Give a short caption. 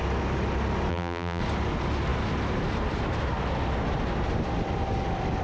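Sodi RX-8 kart's 270cc four-stroke single-cylinder engine running hard through a lap, its pitch dropping and climbing again several times as the driver lifts and accelerates through corners, heard from the driver's helmet camera over a steady rush of noise.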